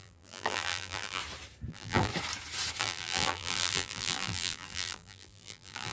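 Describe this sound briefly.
Paper rustling and rubbing as paper towel and sheets of paper and card are handled and slid about, in irregular bursts.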